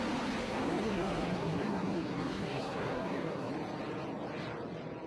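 Rocket engines at liftoff: a loud, dense, steady blast of noise that eases slightly toward the end.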